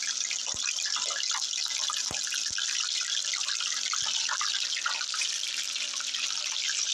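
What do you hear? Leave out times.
Chunks of mutton frying in hot ghee in a steel pan: a steady sizzle with many small crackles and pops.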